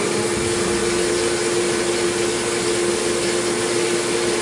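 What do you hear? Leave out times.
CNC milling machine cutting a metal block with a long end mill under spraying coolant. A steady spindle whine runs under the cutting noise.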